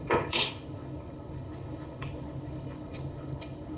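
A metal fork set down on a wooden board: two sharp clicks about a third and half a second in, then a few faint small clicks.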